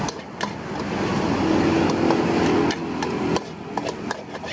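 A metal spatula knocking and scraping against a steel wok as fried rice with salted fish is stir-fried, in quick irregular clacks. A louder rumble, most likely a vehicle passing on the road, swells through the middle.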